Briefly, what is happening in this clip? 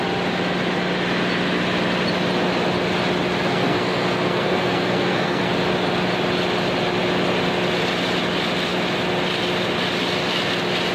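Claas Dominator 108 combine harvester with a six-row maize header running steadily, its engine and machinery giving a constant low hum.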